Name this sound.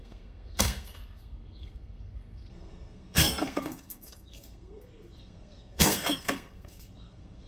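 airgun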